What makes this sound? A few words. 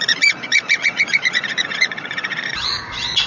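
bird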